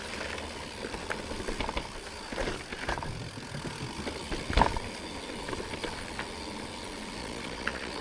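Electric mountain bike ridden over rough ground: a steady rushing noise with scattered rattles and knocks from the bike, the loudest knock about four and a half seconds in.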